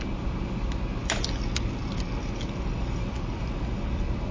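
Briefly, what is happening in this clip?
Scattered light clicks and taps of a hand driver and socket working on the wet clutch's pressure-plate spring bolts as they are loosened.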